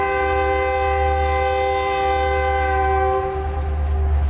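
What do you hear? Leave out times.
Canadian National diesel freight locomotive sounding its horn at a road crossing.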